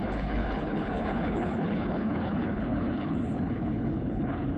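Five BAE Hawk T1 jets flying past in close formation, a loud, steady jet roar.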